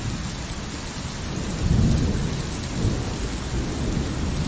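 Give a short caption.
Steady rain with thunder rolling several times, deep rumbles that swell and fade.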